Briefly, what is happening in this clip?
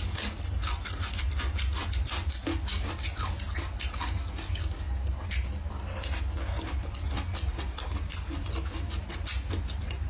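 Close-miked eating sounds: chewing and crunching of stir-fried green peppers and braised pork, with chopsticks clicking against a ceramic bowl, many short sharp clicks and crackles at irregular intervals over a steady low hum.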